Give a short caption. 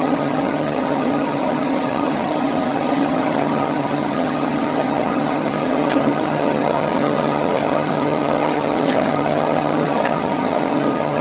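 Cabin of a Yurikamome rubber-tyred automated guideway train running on its concrete guideway: steady rolling noise with a low electric whine.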